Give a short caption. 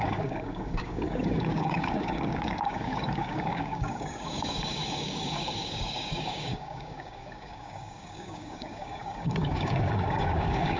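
Scuba diver breathing through a regulator underwater.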